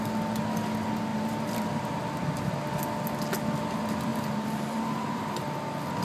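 A steady machine hum with two held tones, one low and one higher, over a noise bed, with a few faint clicks.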